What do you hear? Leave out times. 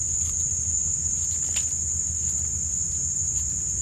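Insects in the forest making a steady, unbroken high-pitched drone, over a low rumble, with a few faint clicks.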